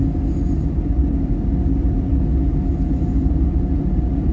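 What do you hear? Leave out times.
Steady rumble of a vehicle driving slowly down a street, heard from inside the cabin, with a low, even hum running through it.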